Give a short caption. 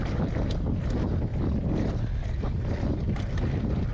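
Wind buffeting the microphone on a mountain bike riding down a trail, a steady loud low rumble with scattered sharp clicks and rattles.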